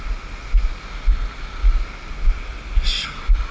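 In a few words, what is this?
footsteps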